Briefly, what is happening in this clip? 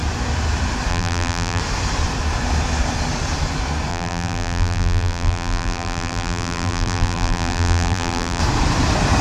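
Union Pacific autorack freight train rolling past: a steady rumble and rattle of steel wheels on rail.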